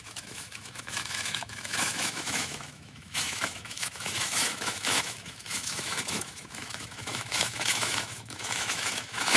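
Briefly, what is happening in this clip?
Aluminium foil crinkling and crackling as it is peeled open by hand from a roasted leg of mutton.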